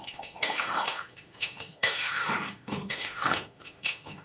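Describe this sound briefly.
A spatula scraping and clinking against a kadai, in irregular strokes, as it stirs a thick saag curry with potato pieces.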